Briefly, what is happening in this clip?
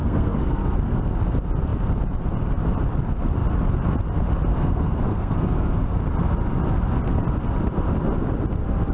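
Suzuki DR650 single-cylinder engine running steadily at cruising speed, mixed with heavy wind rush on a helmet-mounted action camera's built-in microphone.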